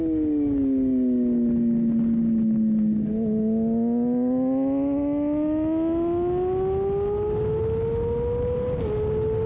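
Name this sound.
motorcycle engine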